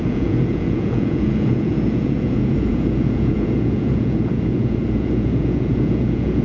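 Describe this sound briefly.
Steady cabin noise of a Boeing 737-800 climbing after takeoff: its CFM56-7B turbofan engines running as a low, even rumble.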